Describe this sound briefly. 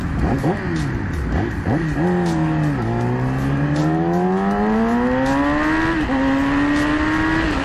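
2020 Yamaha R6's 599 cc inline-four with an Akrapovic full exhaust, heard from the rider's seat, accelerating through the gears: the engine note climbs, drops at each upshift and climbs again.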